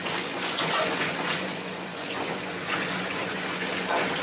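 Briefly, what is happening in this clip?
Water running steadily from a kitchen tap into a sink.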